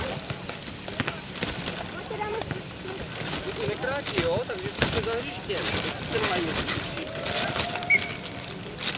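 Young players' and onlookers' voices calling out during a footnet (nohejbal) rally, with scattered sharp knocks of the ball being kicked and bouncing.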